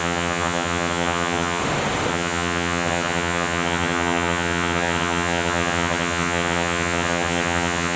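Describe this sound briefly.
Helicopter in flight: a steady, even rushing noise with a strong high hiss, unbroken throughout.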